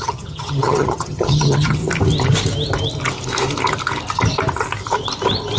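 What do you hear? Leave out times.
A dog eating porridge out of a metal bucket.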